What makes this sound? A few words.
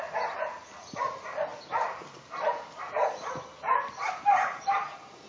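dog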